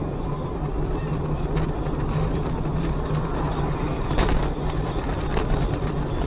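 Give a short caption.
Steady drone of a car driving on the road, heard from inside the cabin through a dash cam, with a few brief knocks.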